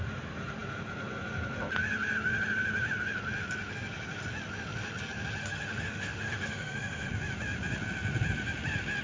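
Small RC truck's electric motor and gears running as it crawls slowly, over a steady hiss; about one and a half seconds in, a high, slightly wavering whine comes in and holds.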